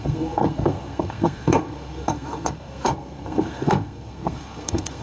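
Steel flare nut wrench working the brass cap nut on a Goodman air handler's line-set connection loose, to let the nitrogen holding charge bleed out. It makes a string of about ten sharp, irregular metal clicks and knocks.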